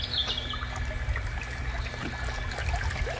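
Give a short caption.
Water splashing and trickling as Humboldt penguins swim and dive in a pool, with many small splashes over a steady low hum.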